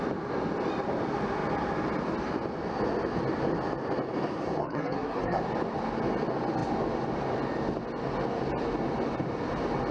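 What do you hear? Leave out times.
JR Saikyo Line electric commuter train running steadily between stations, heard from inside the car: a constant rumble of wheels on rail with faint scattered clicks.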